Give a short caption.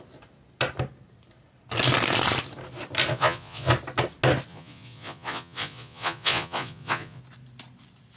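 A deck of large divination cards being shuffled by hand.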